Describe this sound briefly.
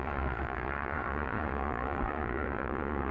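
A train rolling past with a steady, loud rumble of wheels on the rails.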